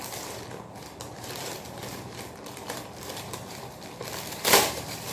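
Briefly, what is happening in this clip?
Plastic courier mailer bag crinkling as it is cut open with a knife.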